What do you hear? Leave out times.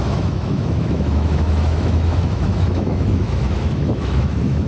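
Loud, steady low rumble with hiss: wind buffeting the microphone mixed with street traffic noise.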